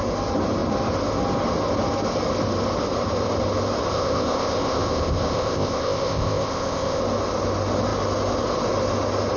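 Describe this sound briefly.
Pile-foundation construction machinery.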